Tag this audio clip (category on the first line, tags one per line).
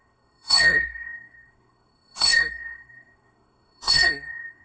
Sound effects > Objects / House appliances
Blue-brand
Blue-Snowball
ding
double
toast